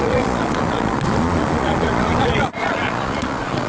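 Steady outdoor background hiss with faint, distant voices, and a single sharp knock about a second in. The sound drops out for an instant late on.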